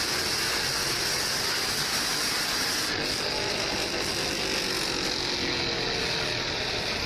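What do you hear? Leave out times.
Ford SVT Lightning pickup's supercharged V8 running hard on a chassis dyno, its rear wheels driving the rollers.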